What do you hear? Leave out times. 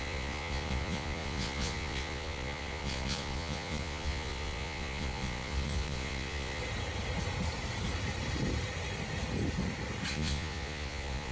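Freight train passing close by, hauled by an EF65 electric locomotive.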